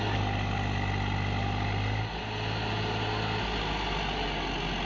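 Swaraj tractor's diesel engine running steadily under load, pulling a loaded trolley up a sandy mound; its note drops a little about three and a half seconds in.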